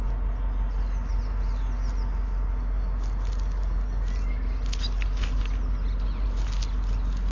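A brambling pecking among sunflower seeds and husks right by the microphone: a run of small sharp clicks from about three to seven seconds in, with faint distant bird chirps. A steady low rumble runs underneath, and there is a soft thump near the end.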